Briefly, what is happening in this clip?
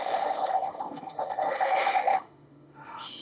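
Drink sucked up through a straw from a nearly empty plastic cup.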